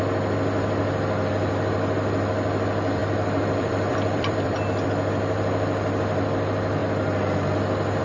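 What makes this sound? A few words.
tractor engine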